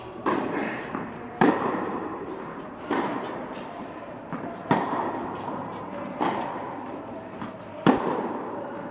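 Tennis ball struck back and forth by rackets in a rally: sharp pops about every one and a half seconds, echoing in a large indoor hall, with the loudest hits from the nearer player.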